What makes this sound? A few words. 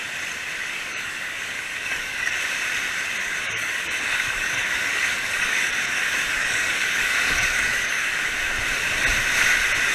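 river rapids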